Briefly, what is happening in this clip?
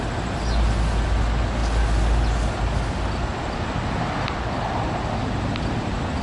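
Outdoor yard ambience: a steady background hiss with scattered faint, short chirps and a few small clicks.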